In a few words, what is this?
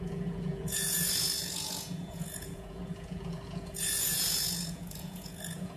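table saw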